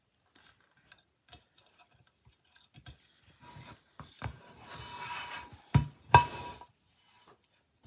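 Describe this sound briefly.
Handling sounds on a craft tabletop as a ribbon bow is tied.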